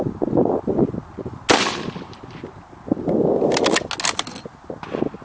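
A single shot from a 6.5×55mm Swedish M96 Mauser bolt-action rifle about one and a half seconds in, sharp and ringing. A couple of seconds later comes a quick run of metallic clicks as the bolt is worked to eject the case and chamber the next round. Wind rumbles on the microphone throughout.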